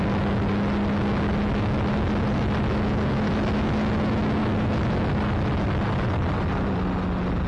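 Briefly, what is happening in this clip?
1976 Kawasaki KZ1000's air-cooled inline-four engine running steadily on the road under heavy wind rush on the microphone.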